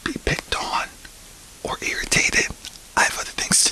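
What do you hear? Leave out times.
A man whispering close to the microphone in short phrases with brief pauses, the breathy, hissing speech of ASMR.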